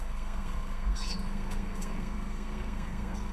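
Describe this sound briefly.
Oil palm fruit bunches being speared with a spiked pole and thrown from a pickup bed into a truck: scattered knocks and rustles over a steady low hum.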